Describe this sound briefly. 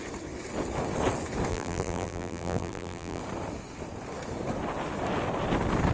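Hardtail mountain bike descending a loose dirt trail, heard from the rider's own bike: tyres on dirt and a busy rattle of knocks over bumps, with wind on the microphone.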